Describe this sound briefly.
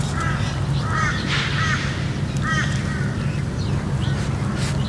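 Birds calling outdoors.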